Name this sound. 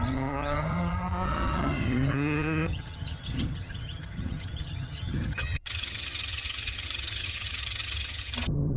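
cow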